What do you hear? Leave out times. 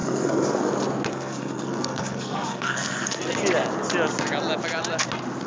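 A basketball bouncing on an outdoor asphalt court: a series of irregular sharp knocks, with players' footsteps, over a steady low hum and distant voices.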